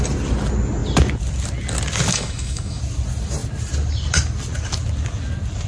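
Garden hand tools being handled in straw mulch: a few sharp clicks and knocks, the loudest about four seconds in, over a low outdoor rumble.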